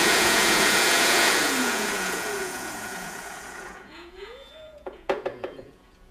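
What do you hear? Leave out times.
High-powered countertop blender running at full speed, pureeing cranberries and apple.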